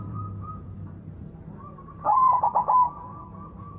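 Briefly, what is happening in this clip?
White zebra dove (perkutut) cooing.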